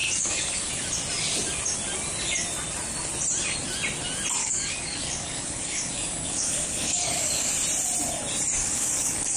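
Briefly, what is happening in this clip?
Small birds chirping with many short, high calls scattered throughout, over a steady background hiss.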